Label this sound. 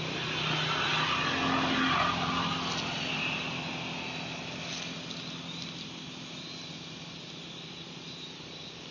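motorbike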